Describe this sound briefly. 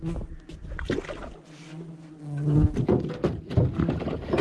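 Wind buffeting the microphone.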